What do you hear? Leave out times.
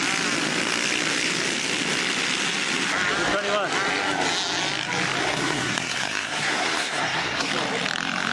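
Several motocross motorcycles racing, their engines revving up and down in rising and falling whines, with voices in the background.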